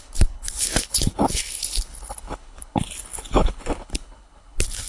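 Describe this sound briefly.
Bubbly, airy slime being pressed and stirred by fingers and a utensil in a plastic tub, crackling and popping with many sharp clicks at an uneven pace.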